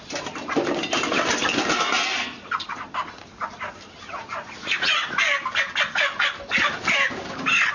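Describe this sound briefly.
A flock of Ross 308 broiler chickens clucking and calling, many short overlapping calls coming one after another.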